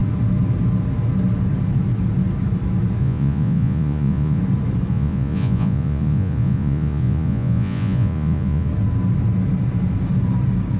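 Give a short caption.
45WE electric multiple unit running, heard inside the driver's cab: a loud steady low rumble.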